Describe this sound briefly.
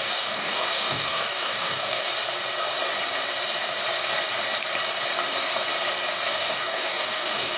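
Steady sizzling hiss of food cooking in a lidded pot on the stovetop.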